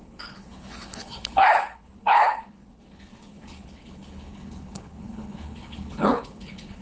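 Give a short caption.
A dog barking in short runs of a few barks at a time.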